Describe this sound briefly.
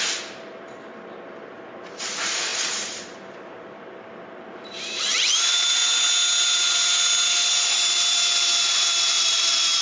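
Power drill cutting into the lead intercell bar of a forklift battery: a few short bursts of noise.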